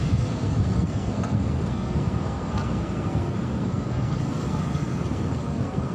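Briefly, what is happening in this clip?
Steady road traffic noise from cars and other vehicles on the adjacent street, an even rumble with no single vehicle standing out.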